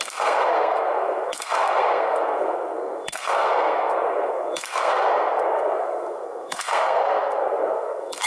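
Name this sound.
pistol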